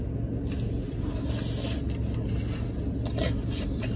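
Soft eating sounds, chewing and loaded nachos being pulled from a foil tray, with a few brief rustles and scrapes. A steady low hum of the car cabin runs underneath.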